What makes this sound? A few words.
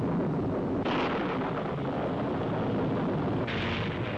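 rumble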